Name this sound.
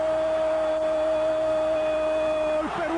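commentator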